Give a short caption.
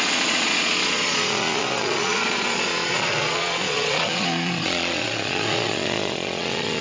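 Homebuilt trail motorcycle engine running under throttle, its pitch rising and falling as the rider works the throttle.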